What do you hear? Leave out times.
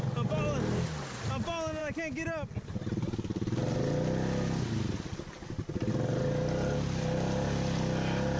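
Four-wheeler ATV engine revving up and down over and over as the quad is driven through mud and standing water, its pitch rising and falling with the throttle, with mud and water splashing against the machine.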